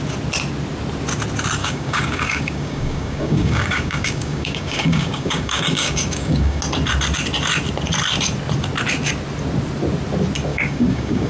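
A thin metal tool scraping and crumbling pressed eyeshadow out of a plastic compact: clusters of short, gritty scratches, with a single sharp click near the end.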